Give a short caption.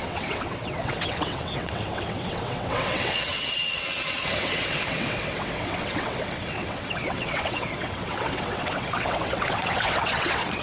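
Water sloshing and splashing at the edge of a lake.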